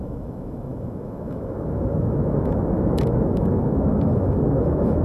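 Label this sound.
jet aircraft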